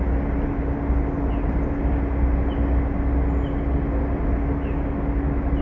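Distant train on the electrified main line, heard as a low steady rumble with a constant hum running through it.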